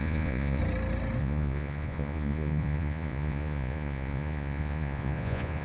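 Steady low outdoor rumble, such as a phone microphone picks up beside a road, with a faint voice about two seconds in.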